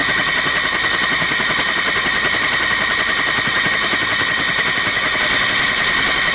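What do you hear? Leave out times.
A helicopter running at close range: a steady turbine whine over rapid rotor chop and rushing wind.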